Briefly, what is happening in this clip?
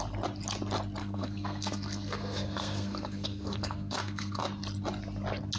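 A person eating chicken biryani by hand, close to the microphone: open-mouthed chewing with frequent sharp, wet mouth clicks and smacks.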